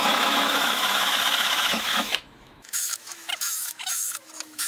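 Cordless drill boring through the steel grate to widen a hole, running steadily for about two seconds and then stopping, followed by a run of short clicks and knocks.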